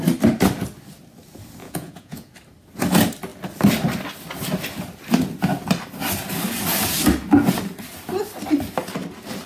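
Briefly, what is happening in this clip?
A gift box and its packaging being handled and opened by hand: irregular clicks, knocks and rustling.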